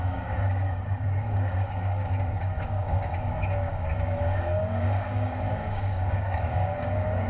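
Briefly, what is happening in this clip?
Cosworth-engined Ford Escort Mk2 race car under hard acceleration on track, heard from inside the cabin. The engine pitch rises and falls as the revs change.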